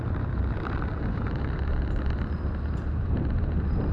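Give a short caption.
Car driving on a town street, heard from inside the cabin: a steady low engine and road drone.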